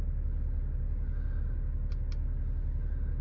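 Audi A6 3.0 BiTDI twin-turbo V6 diesel idling steadily, heard from inside the cabin as a low rumble.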